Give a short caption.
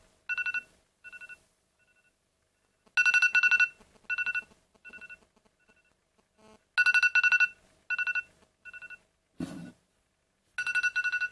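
iPhone alarm going off.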